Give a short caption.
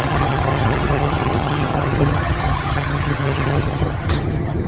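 Van's RV-12 light aircraft's Rotax 912 four-cylinder engine and propeller at takeoff power through the takeoff roll and climb-out.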